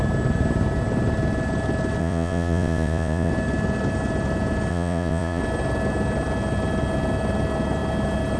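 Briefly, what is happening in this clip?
Helicopter in flight heard from inside the cabin.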